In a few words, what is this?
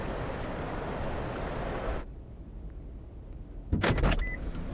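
car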